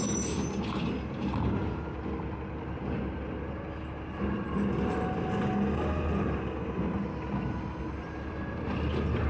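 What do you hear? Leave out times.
Heil Rapid Rail automated side-loader garbage truck at work: the diesel engine revs up and down under a rising and falling hydraulic whine as the arm grabs, lifts and dumps carts, with a few sharp hisses or bangs.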